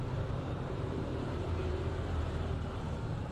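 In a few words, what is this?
traffic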